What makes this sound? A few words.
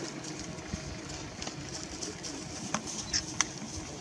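animal call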